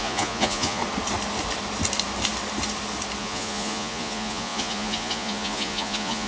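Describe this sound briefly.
Hoofbeats of a ridden horse moving at a canter on a dirt arena surface: an uneven run of dull thuds.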